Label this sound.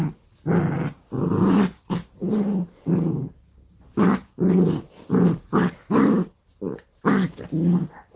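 dog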